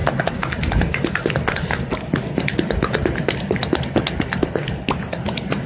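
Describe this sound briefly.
Mayonnaise being slapped.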